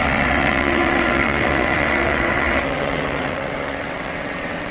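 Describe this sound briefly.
Mobile boat hoist (travel lift) running steadily as it lowers a motor yacht on its slings.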